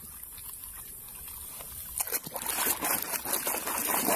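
Muddy water sloshing and splashing as a plastic toy is swished through it by hand, starting about two seconds in and growing louder.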